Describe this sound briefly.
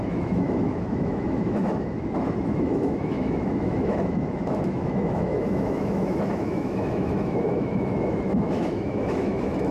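Meitetsu electric train running along the track, heard from the driver's cab: a steady rumble of wheels on rail, with a thin high tone that wavers slightly in pitch.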